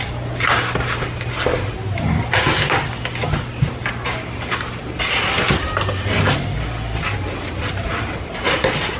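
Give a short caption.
Scattered clicks, knocks and crinkles from a disposable aluminium foil pan and the rustle of crushed Cheetos crumbs as a gloved hand packs them onto a cheese-coated corn dog, over a faint steady low hum.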